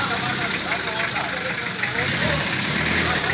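Pickup truck's engine idling steadily, with faint voices in the background.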